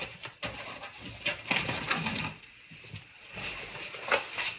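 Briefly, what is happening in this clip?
Scattered clicks, knocks and rustling as objects are handled and moved around while a box of rhinestones and other embellishments is fetched.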